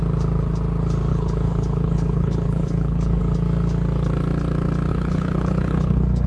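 Yamaha SR400's air-cooled single-cylinder four-stroke engine running through a Goods tapered-cone slip-on muffler while the bike cruises. The engine note changes a little after four seconds and again near the end.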